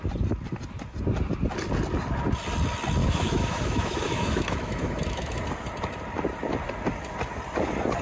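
A runner's quick footsteps striking a paved path, with wind rumbling on a moving microphone. A louder burst comes near the end.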